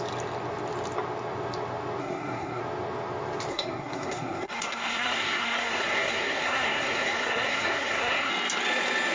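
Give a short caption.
Stand mixer motor running with its dough hook working sticky dough in a glass bowl. The motor whine is joined by many quick slaps and clicks of the dough against the bowl.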